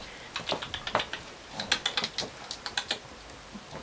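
Pomeranian puppy's claws clicking on a laminate floor as it trots about: irregular runs of quick, sharp taps.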